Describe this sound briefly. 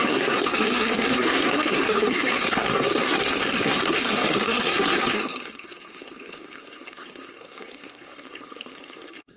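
Water pouring in a steady stream into a glass tumbler as it fills.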